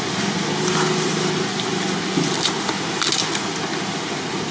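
Steady low outdoor background rumble, with a few short clicks about halfway through.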